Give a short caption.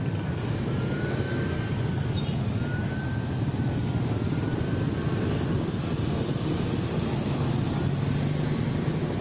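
Motorcycle riding slowly in congested city traffic: a steady engine hum with rumbling road and wind noise.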